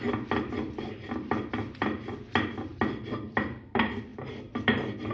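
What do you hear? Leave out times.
Stone mano scraped back and forth over a stone metate, coarsely cracking soaked nixtamal corn with a gritty rasping sound.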